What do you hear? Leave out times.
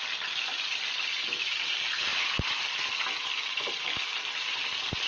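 Whole fish frying in hot oil in a metal pan.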